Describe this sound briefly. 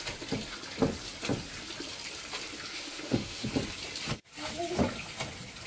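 Water running and splashing.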